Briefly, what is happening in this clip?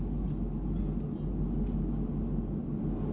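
Steady low rumble and hum of a Boeing 737-500 as heard inside the passenger cabin from a seat over the wing, with the aircraft standing still on the apron.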